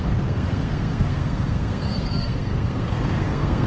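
Steady road traffic noise from passing cars and motorcycles, with a brief high-pitched squeak about two seconds in.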